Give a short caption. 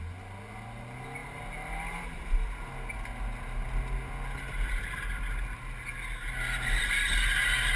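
Mazda MX-5 Miata's four-cylinder engine heard from inside the open cockpit as the car pulls away and drives an autocross course. The engine note rises and falls repeatedly with acceleration and braking, grows louder over time, and has several stretches of louder hiss from the open car.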